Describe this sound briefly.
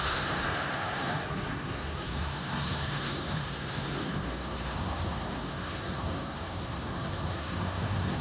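Gas welding torch flame hissing steadily while filler rod is fed into an exhaust pipe joint.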